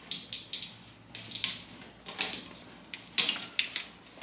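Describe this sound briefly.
Golf clubs clinking against each other in a golf bag as it is picked up and carried: scattered light metallic clicks.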